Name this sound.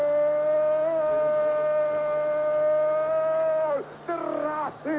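commentator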